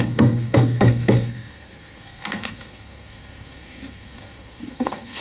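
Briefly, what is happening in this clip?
A series of short, sharp knocks, irregularly spaced.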